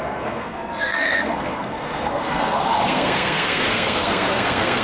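Fighter jets flying low overhead: the rushing roar of their jet engines grows steadily louder from about halfway through until it is very loud near the end.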